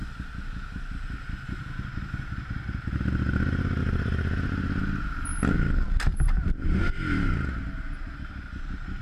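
Ducati Monster 796's air-cooled V-twin running at low revs with a steady pulsing exhaust, pulling a little harder for a couple of seconds. About five and a half seconds in, hard braking is followed by a sudden clatter and several sharp knocks as the bike runs into the back of the motorcycle ahead, while the engine note sweeps down and back up.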